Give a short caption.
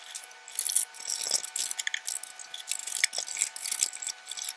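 Sped-up clicks, taps and rattles of small plastic and metal parts of an Elna sewing machine being handled as the bobbin case is taken out and the hook area is brushed of lint and oiled.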